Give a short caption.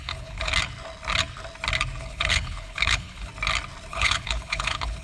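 Hand-cranked piston ring filer.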